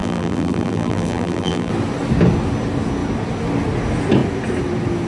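New York City subway train heard from inside the car, running with a steady rumble and hum, with two sharp knocks about two seconds apart.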